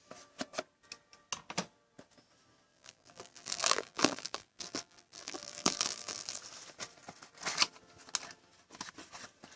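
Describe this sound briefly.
Trading card pack being handled and torn open.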